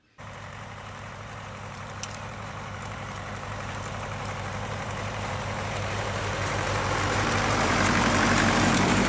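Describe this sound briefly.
Vintage tractor engine running steadily while pulling a rotary tedder through mown hay.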